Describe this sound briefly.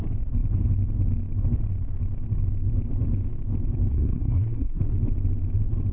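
Bus running on the road, heard from inside the cabin: a steady low engine and road rumble with a constant hum.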